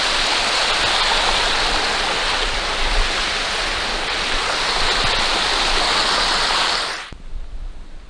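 Small mountain stream and waterfall splashing over rocks: a steady rushing hiss that cuts off abruptly about seven seconds in, leaving only a much quieter low rumble.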